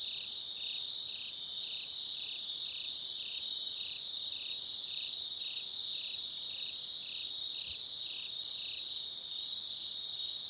Unnamed Road, Haru, Kikuchi, Kumamoto, Japan - Mt. Aso Autumn Crickets
Autumn crickets heard while camping in a forrest.
熊本県, 日本